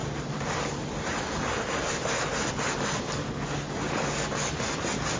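Paper towel rubbing and rustling against a metal transmission drain bolt as grime is wiped off it, in a run of short scratchy strokes.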